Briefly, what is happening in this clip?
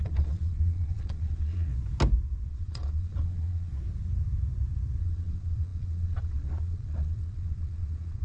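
Steady low rumble under scattered light clicks and knocks from hands working on plastic car interior trim.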